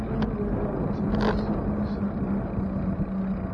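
Riding noise picked up by a bicycle-mounted camera: a low rumble of road and wind with a steady hum and a few short clicks and rattles, the largest about a second in.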